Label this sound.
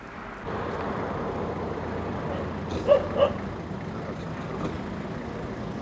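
dog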